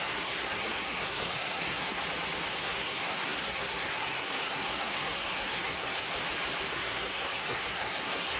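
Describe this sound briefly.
Band sawmill running steadily, its blade cutting lengthwise through a large agathis (damar) log: a loud, unbroken machine drone with the even noise of sawing.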